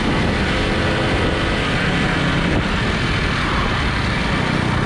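Honda C50 Super Cub's 49cc single-cylinder four-stroke engine running steadily under way, with wind rushing across the microphone.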